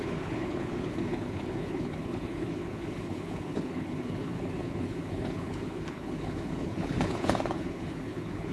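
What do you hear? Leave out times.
Car engine and road noise heard from inside the cabin, a steady hum while driving at low speed.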